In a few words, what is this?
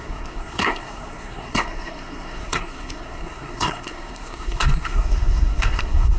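chopping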